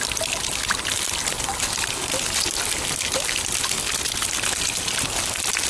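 Water trickling and dripping out of a mesh keepnet as it is lifted from the water, with many small scattered drips and ticks.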